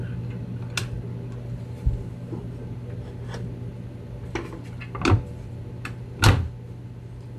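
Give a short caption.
A handful of soft knocks and thumps.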